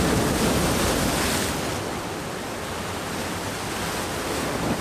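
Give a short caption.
Small sea waves washing over shoreline rocks: a steady rushing of surf.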